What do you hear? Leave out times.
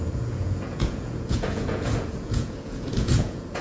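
Small knife cutting into the flesh of a halved pineapple, making soft, irregular cuts and scrapes with light knocks.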